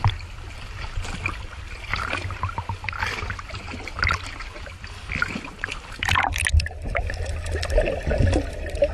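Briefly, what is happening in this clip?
Water sloshing and splashing against an action camera at the sea surface, with gurgles.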